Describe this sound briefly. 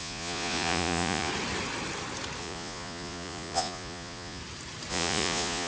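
Diced potatoes and onion sizzling in butter and oil in a frying pan on a camping gas stove.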